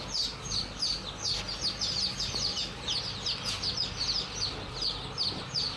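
Many day-old chicken chicks peeping together: a dense, unbroken stream of high, short, falling cheeps, several every second.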